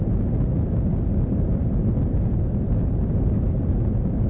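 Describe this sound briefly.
Airbus A321 airliner on its takeoff run at full thrust, heard from inside the cabin: a loud, steady, deep rumble of the jet engines and the rolling aircraft as it accelerates down the runway.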